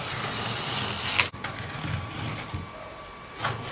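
Snap-off utility knife blade drawn along a steel ruler, cutting through cardboard with a scratchy rasp, with two sharp clicks, one about one and a half seconds in and one near the end.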